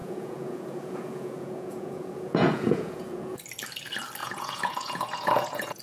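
Red liqueur poured from a bottle into a stemmed glass, splashing and gurgling as the glass fills. A single sharp knock of glass comes just before the pour.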